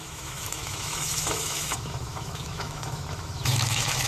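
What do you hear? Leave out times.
Chicken pakora pieces deep-frying in hot oil in a steel pot.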